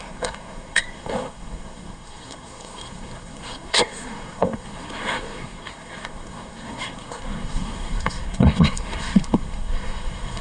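Melted butter and coconut oil poured into a metal mixing bowl of dry ingredients, then cake batter stirred with a spatula, with scattered clinks and scrapes against the bowl. Two sharp knocks about eight seconds in are the loudest.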